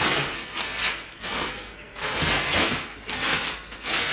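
Clear plastic packaging crinkling and rustling in a series of irregular bursts as plastic-wrapped stroller parts are handled and pulled up out of a cardboard box.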